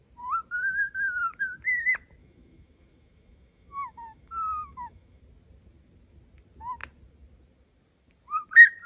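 European starling whistling in clear, pure phrases: a long wavering whistle that rises and ends in a sharp click about half a second in, a few short falling notes in the middle, a brief note with a click, and the loudest rising phrase near the end.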